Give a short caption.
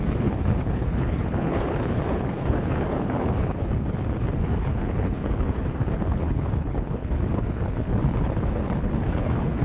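Heavy wind buffeting on the microphone of a Yamaha YZ450F dirt bike riding at speed, with the bike's single-cylinder four-stroke engine running underneath.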